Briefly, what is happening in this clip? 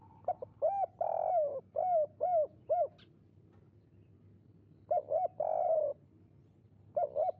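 Spotted dove cooing: a quick run of about six short coos.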